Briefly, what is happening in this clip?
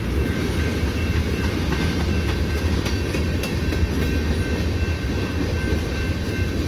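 Freight cars of a manifest train rolling past close by: a steady, loud rumble of steel wheels on the rails with an irregular clickety-clack of wheels over rail joints.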